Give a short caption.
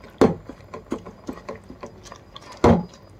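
A ladle stirring vegetables in a cooking pot: soft scraping clicks.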